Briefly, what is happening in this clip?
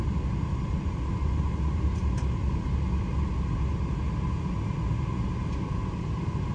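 Cabin noise of a Boeing 777-300ER rolling out after landing: a steady low rumble with a steady whine from the GE90 engines.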